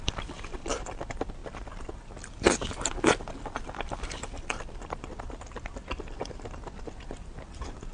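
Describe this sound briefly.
Close-up eating sounds of a person eating spicy marinated seafood: crunchy bites, wet chewing and crackles, irregular.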